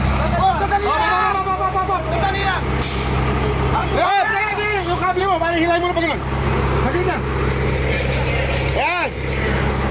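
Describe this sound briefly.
Off-road buggy's engine running at low, steady revs as it crawls through deep mud, with voices shouting over it several times.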